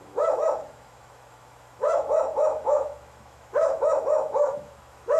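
A dog barking repeatedly, in four bouts of two to four quick barks each.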